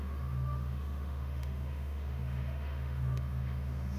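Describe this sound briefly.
A steady low hum.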